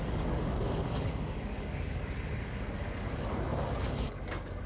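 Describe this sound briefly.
Diesel engines of Sumitomo S265 hydraulic excavators running steadily under load as they dig mud from a ditch.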